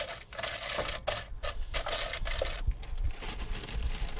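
Oven chips tipped by hand from a plastic bag into a paper-lined plastic air fryer basket: a dense, uneven run of small clicks and clatters from the chips landing, mixed with the bag crinkling.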